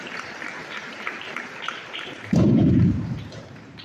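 A crowd clapping, many hands at once, in a large hall. About two and a half seconds in there is a single loud, low thud that dies away over about a second.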